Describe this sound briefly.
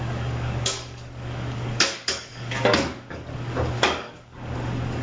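About six sharp metallic knocks and clatters, spread out one by one, as the oil pan of a Subaru 4AT automatic transmission, sealed with silicone rather than a gasket, is pried loose and handled.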